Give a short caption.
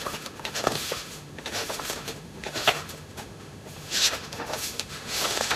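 Pages of a paper book being flipped and turned by hand: an irregular string of soft paper rustles and flicks.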